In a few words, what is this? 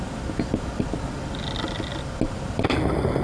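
baby monkey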